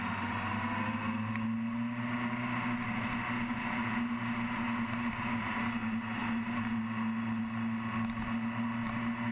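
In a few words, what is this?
motorcycle engine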